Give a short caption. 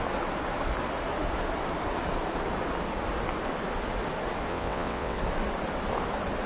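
A steady, high-pitched chorus of insects drones without a break, over the even rush of a mountain stream in the valley.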